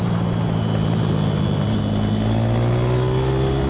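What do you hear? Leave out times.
Pit bike engine at full lap pace, its pitch climbing as it accelerates through the gears and falling back as it slows for corners, several times over, with steady wind noise underneath.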